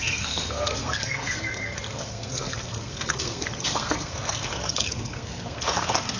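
Water splashing and trickling in a tank as monkeys paddle and drink in it, with a few short high chirps early on.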